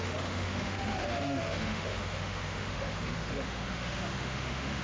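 Heavy rain pouring onto a wet road, with the low steady drone of a truck's diesel engine underneath.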